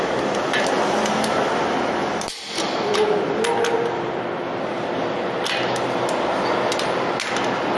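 Ratchet wrench clicking in short runs as it is swung back and forth, tightening the knife-clamp bolts on a plastics granulator rotor, with one louder sharp metal knock about two seconds in, over steady background noise.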